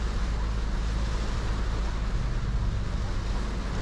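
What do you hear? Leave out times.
Heavy rain on a Toyota van and its tyres hissing on the wet road, heard from inside the cabin over a steady low engine and road rumble.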